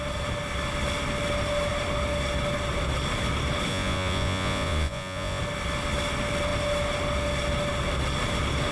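Tour boat's engines running, a steady drone with a low rumble and a high whine; the sound drops out briefly and resumes about four and a half seconds in.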